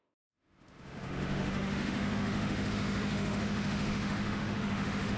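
A light single-engine homebuilt propeller plane's engine running steadily at low taxiing power, with a constant propeller drone. It fades in out of a moment of silence about half a second in.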